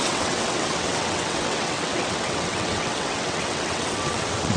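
Steady outdoor background noise, an even hiss, with a short low thump near the end.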